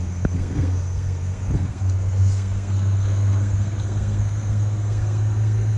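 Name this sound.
vehicle engine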